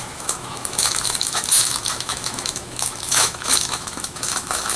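Foil Yu-Gi-Oh booster pack wrapper crinkling and crackling as it is torn open and the cards are pulled out, in a run of irregular crackles.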